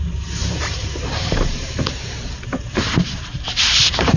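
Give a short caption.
Salomon XA Pro 3D GTX trail shoes shifting on a cork floor.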